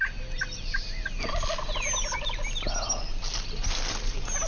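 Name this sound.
turkey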